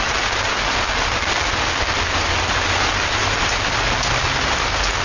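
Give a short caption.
Steady rain falling, an even hiss dotted with the ticks of single drops.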